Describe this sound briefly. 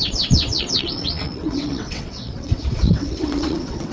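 Racing pigeons in a loft cooing.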